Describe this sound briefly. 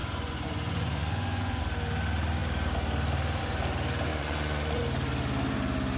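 Small wheel loader's engine running, its pitch rising and falling as it is revved while the machine drives and works its bucket.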